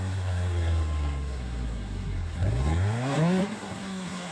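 Nissan Juke Nismo RS's turbocharged 1.6-litre four-cylinder heard at the exhaust, running steadily and then revved once about two and a half seconds in, its pitch climbing quickly before dropping back to idle.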